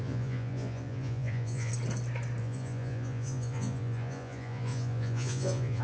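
Miniature schnauzer puppy whimpering and yipping as it plays with a ferret, among quick clicks and scuffles, with a sharp knock about five and a half seconds in. A steady low hum runs underneath.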